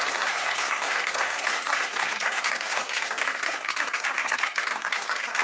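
Audience applauding, a dense patter of many hands clapping that thins out toward the end into more separate claps.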